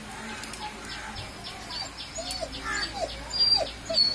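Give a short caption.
A dog whimpering faintly.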